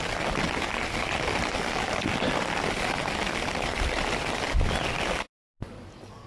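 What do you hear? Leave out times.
Rain falling: a steady hiss of rain with many small, irregular drop ticks.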